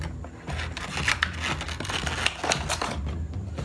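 Stiff plastic blister packaging of an action-figure card crinkling and crackling as it is handled. The crackles come thick and irregular, densest in the middle.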